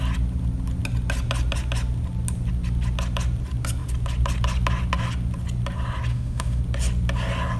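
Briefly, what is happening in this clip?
Metal palette knife mixing and spreading oil paint: a run of small taps and clicks with scraping strokes, over a faint low steady hum.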